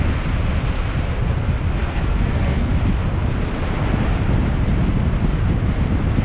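Wind buffeting the microphone of a camera on a bicycle speeding downhill: a steady, loud low rumble with no letup.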